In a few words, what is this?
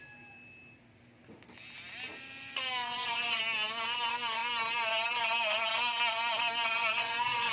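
rotary tool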